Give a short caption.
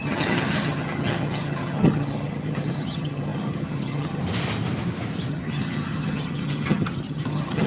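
A vehicle's steady low hum with scattered clicks and knocks throughout.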